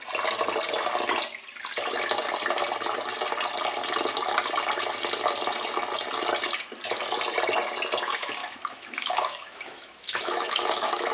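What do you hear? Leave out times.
Tap water running and splashing into a steel pot of squid in a stainless steel sink as the squid are rinsed by hand.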